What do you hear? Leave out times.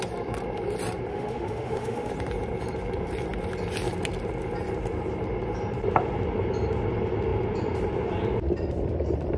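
Rival electric kettle heating water towards the boil.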